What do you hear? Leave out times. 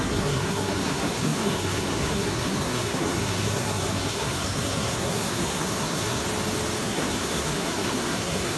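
Plastic recycling and pelletizing line for PP woven bags running: a steady industrial machine noise with a constant mid-pitched whine.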